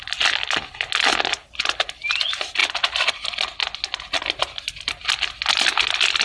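A clear plastic bag crinkling and crackling as hands open it and slide out a stack of cardboard game pieces, with sharp crackles throughout, loudest about a half to one and a half seconds in and again near the end.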